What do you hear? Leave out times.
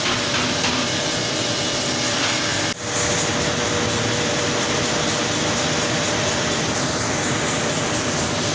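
Fish-processing line machinery running, a steady mechanical noise with a constant hum.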